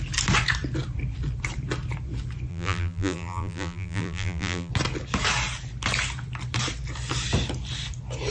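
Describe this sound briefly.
A person chewing mouthfuls of brisket stir-fry, with wet mouth noises and scattered sharp clicks of a metal spoon at the plate and mouth.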